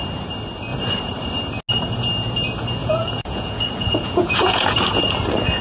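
A short animal call, likely from backyard livestock, about four and a half seconds in over a quiet background with a faint steady high tone.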